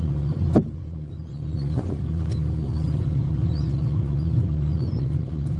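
Fishing boat's engine running with a steady low drone, with a sharp knock about a second in and gulls calling faintly.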